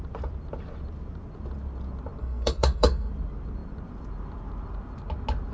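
Metal spoon clinking and scraping against a steel cooking pot while stirring a thick bean stew: light taps, then three sharp clinks in quick succession about two and a half seconds in, and two more near the end.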